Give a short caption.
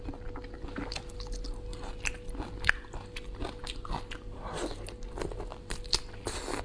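Close-miked eating of a large tiger prawn: the shell cracking as it is peeled apart by hand, with biting and chewing in a steady stream of small crackles and clicks. A faint steady hum runs underneath.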